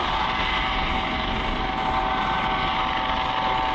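US Coast Guard MH-65 Dolphin helicopter hovering, its turbine and ducted tail fan giving a steady whine of several held tones over a constant rotor rush.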